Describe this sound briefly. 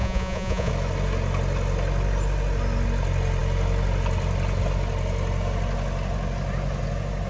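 Heavy diesel engine of earthmoving machinery, a bulldozer or dump truck, running steadily at a low, even pitch.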